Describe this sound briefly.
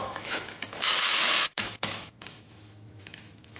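Quick run of kitchen handling sounds: a knock, a short hiss.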